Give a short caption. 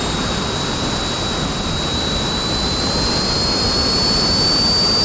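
Motor and propeller of a radio-controlled model aircraft heard from its onboard camera.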